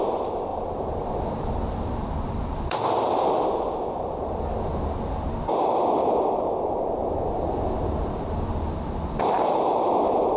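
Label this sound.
pistol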